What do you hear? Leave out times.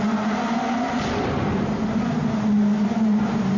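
Rally car engine running hard at high revs.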